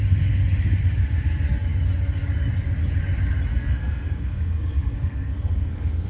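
Amtrak Superliner double-deck passenger cars rolling past: a steady rumble of wheels on rail with a hiss over it.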